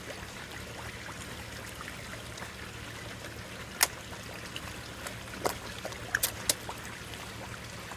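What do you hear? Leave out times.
Koi smacking and slurping at the water surface as they suck at a cob of corn.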